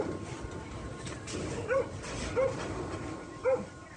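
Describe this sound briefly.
A dog barking repeatedly: about six short barks, some in quick pairs.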